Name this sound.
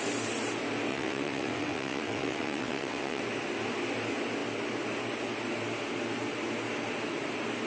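machine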